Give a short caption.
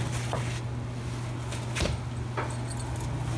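Long knife sawing through a baked stuffed bread on a wooden cutting board.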